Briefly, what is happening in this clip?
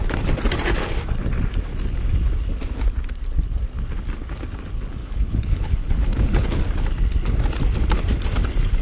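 A mountain bike ridden fast downhill on a dirt trail: wind buffeting the microphone under a steady clatter and rattle of tyres, chain and frame over roots and bumps, with a few louder rushes along the way.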